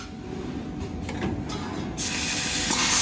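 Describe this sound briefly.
Laser tube-cutting machine cutting steel tube.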